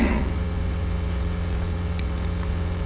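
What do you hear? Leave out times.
Steady low electrical mains hum, a buzz made of several even tones that holds unchanged throughout.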